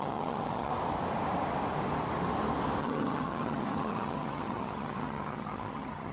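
Street traffic noise: a steady rush of passing road vehicles that swells slightly about three seconds in, then slowly fades.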